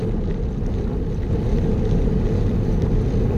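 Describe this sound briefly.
Wind rumbling and buffeting on a bike-mounted action camera's microphone while riding at about 25 km/h, steady and low throughout.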